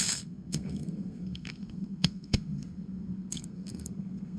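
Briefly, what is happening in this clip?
LEGO plastic bricks being handled and pressed together.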